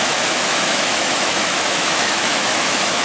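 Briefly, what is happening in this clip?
White water of a waterfall cascade rushing and splashing over boulders close by: a loud, steady, unbroken rush of water.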